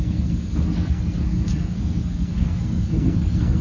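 Steady low rumble with a constant low hum underneath: room background noise in the pause.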